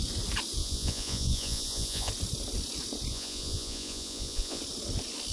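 Steady high hiss of outdoor background, with a few faint scattered ticks.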